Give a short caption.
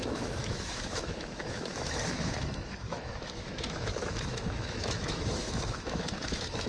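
Mountain bike ridden fast down dry dirt singletrack: wind rumbling on the microphone, tyres rolling over the dirt and the bike rattling and clicking over bumps.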